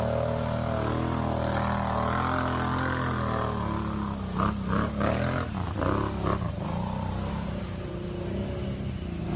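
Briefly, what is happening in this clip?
Quad bike (ATV) engine revving under heavy load, its pitch rising and falling, as it ploughs through deep mud and claws up a muddy slope.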